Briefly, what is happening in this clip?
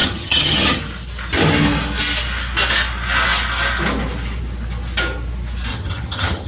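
Galvanized sheet-metal duct parts clanking and rattling as they are handled and fitted together: irregular metallic knocks and scrapes, with a few sharp bangs scattered through.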